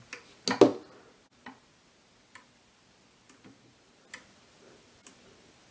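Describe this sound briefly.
Sharp, irregular metallic clicks and clacks from the mechanism of a Webster-Chicago 346 record changer being handled.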